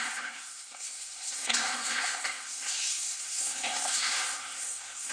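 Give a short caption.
Rotary cap dispenser running, its spinning disc tumbling green plastic bottle caps against each other and the steel bowl in a continuous rattling clatter that swells and eases. A steady low hum from the machine runs underneath.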